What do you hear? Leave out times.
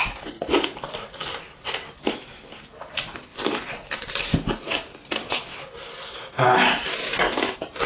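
Close-up eating sounds of meat eaten by hand: wet chewing, lip smacks and small clicks, with tearing of flesh from the bone.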